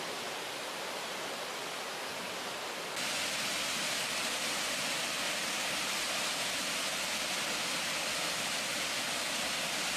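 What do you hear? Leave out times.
Rushing water of a rocky river and its small waterfalls, a steady rush of noise.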